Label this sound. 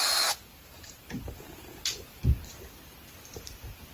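power drill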